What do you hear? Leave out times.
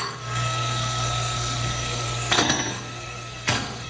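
Work-shop noise.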